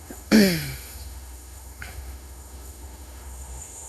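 Insects droning steadily at a high pitch. About half a second in comes a single brief, loud sound that drops in pitch.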